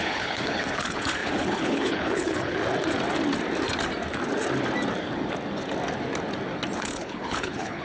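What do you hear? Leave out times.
Steel wheels of a 7.5-inch gauge riding car rolling along the track: a steady rumble and rattle with many sharp, irregular clicks over the rails.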